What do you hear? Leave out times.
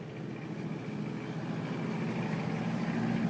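A vehicle engine running, growing steadily louder as it draws near.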